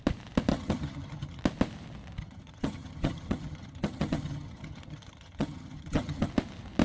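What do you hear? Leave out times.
Aerial fireworks going off in a rapid, unbroken volley.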